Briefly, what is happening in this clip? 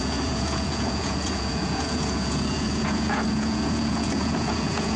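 Doosan DX225LC crawler excavator's diesel engine and hydraulics running steadily under load, with a constant high whine over the engine note and scattered light metallic clanks.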